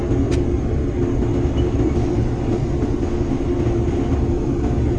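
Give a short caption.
Steady drone inside the cab of a Case IH 2588 combine harvesting soybeans: engine and threshing machinery running under load, with a couple of held tones over a deep rumble. The unloading auger is running, emptying beans into a grain cart alongside.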